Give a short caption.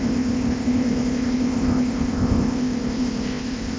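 TBS Discovery quadcopter's motors and propellers buzzing steadily, picked up by its on-board camera, over a rush of wind noise. The pitch holds nearly level, wavering a little.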